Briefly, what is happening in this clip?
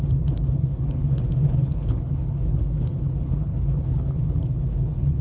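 Steady low rumble of a car driving, heard from inside the cabin: engine and road noise.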